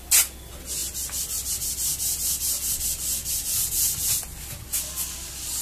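Whiteboard duster rubbed back and forth over a whiteboard, wiping off marker writing in quick repeated strokes, about three or four a second.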